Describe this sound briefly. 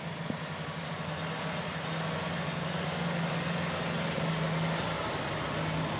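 John Deere 6250R tractor's six-cylinder diesel running steadily under load while pulling a six-furrow reversible plough.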